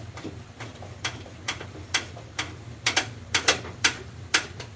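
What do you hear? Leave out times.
Hand screwdriver turning a screw into a pre-drilled hole in a particleboard desk panel.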